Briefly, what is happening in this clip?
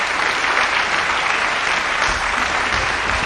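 A large audience applauding steadily.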